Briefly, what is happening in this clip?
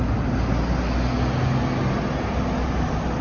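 City street traffic.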